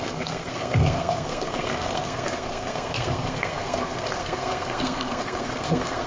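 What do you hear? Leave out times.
Tomato seafood pasta sauce simmering softly in a clay pot over the flame, with a steady low bubbling and a few light clicks and soft knocks now and then.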